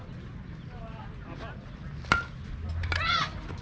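A baseball bat hits a pitched ball with a sharp crack and a short metallic ping about halfway through. A high-pitched shout from the crowd follows right after, over scattered voices.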